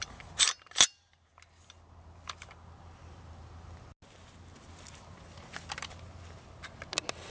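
Sharp metallic clacks of an AR-57 rifle being handled: two loud clacks about half a second in, a third of a second apart, then a few fainter clicks later.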